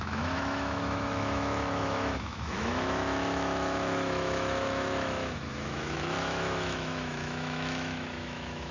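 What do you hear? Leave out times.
Mud-bogging truck engine revving hard as it churns through a mud pit.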